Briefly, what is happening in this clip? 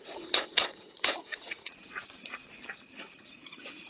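A large knife chopping through a red snapper head on a wooden block.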